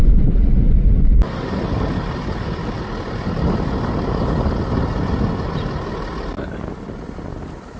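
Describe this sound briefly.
Vehicle driving along a wet sandy track, engine and tyre rumble heard from inside the cab, with a low steady engine hum in places. The sound changes abruptly several times.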